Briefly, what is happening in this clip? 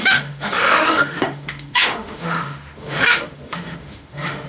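Seven-week-old whippet puppies yapping and play-growling, with short sharp yips at irregular intervals.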